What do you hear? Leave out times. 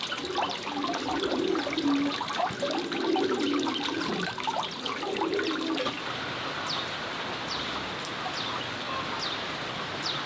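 Water running and splashing steadily, a continuous rushing spatter.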